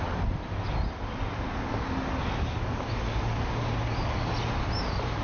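Steady outdoor background rumble: wind and city noise with no distinct event.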